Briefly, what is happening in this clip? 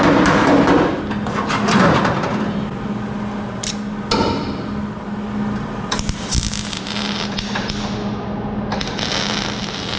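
MIG welder plug-welding sheet-steel body panels.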